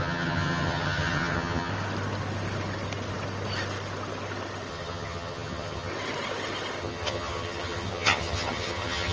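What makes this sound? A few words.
stream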